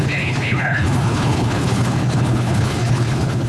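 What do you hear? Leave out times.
Dirt-track modified race cars' V8 engines giving a steady low drone as the cars pass one after another, with no revving.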